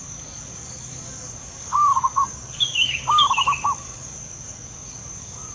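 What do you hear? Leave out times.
Zebra doves cooing.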